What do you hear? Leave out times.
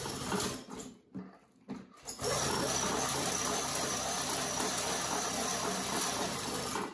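Bicycle with an 80cc two-stroke kit engine being pedalled on a stand to turn the engine over.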